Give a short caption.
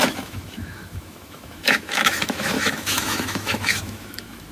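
Light clicks, knocks and scrapes of rings and a small ring box being handled on a table, in a few scattered clusters.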